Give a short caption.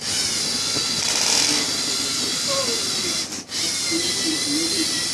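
Lego EV3 motors and gear train whining as the programmed truck drives.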